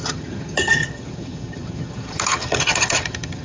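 A few light clicks and clinks of dishes and a fork being handled while grated cheese is served into a plastic cup: a small clink about a second in, then a quick run of clicks past the middle.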